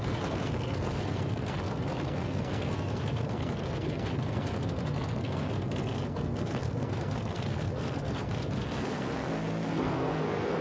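Supercharged, fuel-injected nitro-burning funny car engines of about 3,000 horsepower running at full noise, a harsh rapid crackling roar. About eight and a half seconds in, the crackle thins and a steadier pitched hum takes over.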